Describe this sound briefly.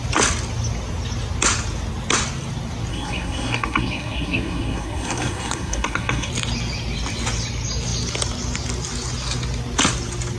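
Skachet hatchet head on a green-wood handle chopping into branches.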